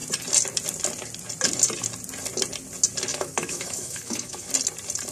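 Raisins and peanuts sizzling in hot ghee in a metal pan, stirred by a wooden spatula: a steady frying hiss broken by irregular scrapes and knocks of the spatula on the pan.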